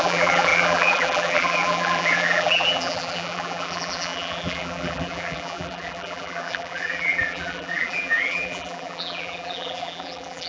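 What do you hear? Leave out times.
Southern Class 171 diesel multiple unit fading as it pulls away down the line.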